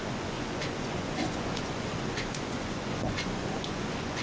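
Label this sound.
circuit board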